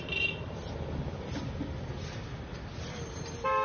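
Steady background noise, with two short high squeaks at the start and one short vehicle horn honk, a single steady tone about half a second long, near the end.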